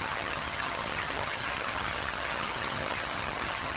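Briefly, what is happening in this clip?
Shallow rocky brook babbling steadily over stones, a continuous rush of water.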